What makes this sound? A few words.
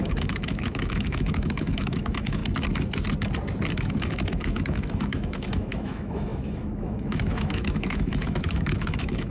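keyboard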